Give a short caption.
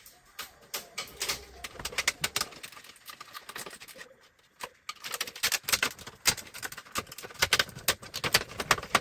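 Thin plastic reflector sheet of an LED TV panel crackling and rustling as it is handled and lifted off the backlight.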